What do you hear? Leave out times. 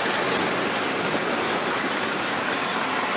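OO-gauge model trains of Tri-ang and Lima rolling stock running on the layout's track, a steady running noise of wheels and motors.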